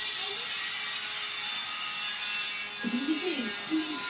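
A steady high-pitched hiss, with faint voices murmuring near the end.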